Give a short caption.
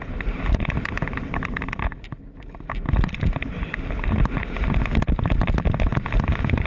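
Snowboard running fast over hard-packed, rutted snow: a continuous rough scraping and chattering of the board, with rumbling wind noise on the camera microphone.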